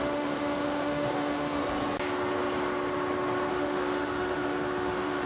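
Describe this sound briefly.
CompAir Kellogg Cyclone 6000 30 HP rotary screw air compressor running steadily: a constant hum with a strong hiss over it.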